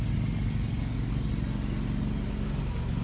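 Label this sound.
vehicle engine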